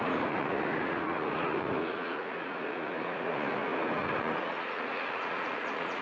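Loud steady rushing noise of a large vehicle, with a steady hum underneath.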